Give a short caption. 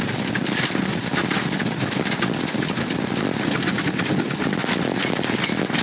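Airbus A380 takeoff roll heard from inside the passenger cabin: the engines at takeoff thrust make a loud, steady rush and rumble, with cabin fittings rattling and knocking as the aircraft speeds down the runway.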